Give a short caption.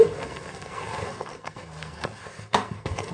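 Close handling noise of a laptop and its black case being moved about and rubbed against the microphone: irregular scraping and rustling with a few sharp knocks.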